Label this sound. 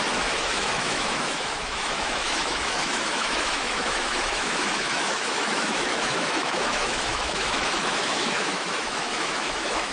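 sea waves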